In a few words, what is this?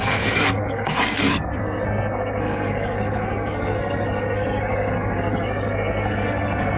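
strike-off plate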